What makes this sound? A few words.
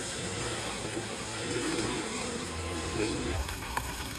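fountain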